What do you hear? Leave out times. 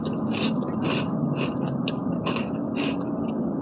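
A person chewing a mouthful of ice cream and wafer cone.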